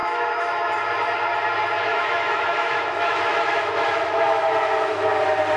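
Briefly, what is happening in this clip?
Nathan K5LA five-chime horn on a GE P32AC-DM diesel locomotive, held in one long continuous blast for a grade crossing and growing louder as the train approaches, with a low train rumble underneath.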